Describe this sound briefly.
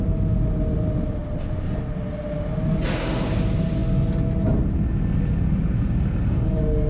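Peterbilt McNeilus ZR garbage truck pulling to a stop. Its diesel engine drops in pitch.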